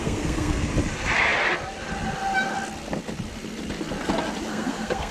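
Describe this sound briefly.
Mountain bike riding a rough trail: tyres rumbling and the bike rattling with many small knocks.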